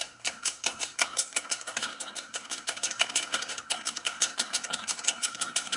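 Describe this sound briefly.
Hydraulic bottle jack on a shop press being pumped to run the ram down.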